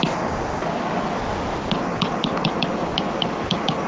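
Stylus tip clicking against a tablet screen while writing by hand: two sharp clicks at the start, then, after a pause of over a second, a quick run of about ten clicks, several a second.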